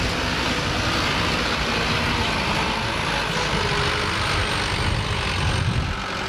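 Diesel engine of a loaded Mitsubishi dump truck running steadily as it drives along a dirt road, a constant rumble with road noise.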